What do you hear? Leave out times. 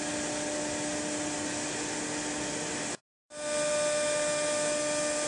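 CNC router spindle running with a steady high whine over loud cutting and machine noise.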